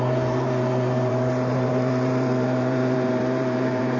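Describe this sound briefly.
Stihl two-stroke leaf blower running steadily, its engine and fan whine holding one pitch while it blows dry leaves.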